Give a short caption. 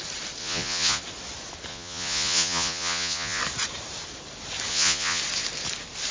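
Gloved hands rustling through grass, moss and pine needles on the forest floor while picking mushrooms, in irregular bursts with a few sharp clicks.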